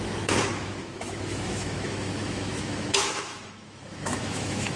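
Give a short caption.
Automatic flat-surface labeling machine running: a steady hum from the conveyor and drive.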